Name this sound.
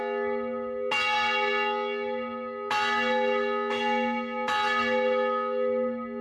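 church bell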